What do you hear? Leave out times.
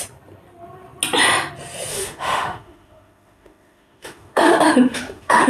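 A woman coughing while eating.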